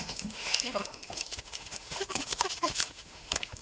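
A hand beating and slapping thick semolina batter in a bowl, making irregular wet slaps and squelches. Faint voices can be heard in the background.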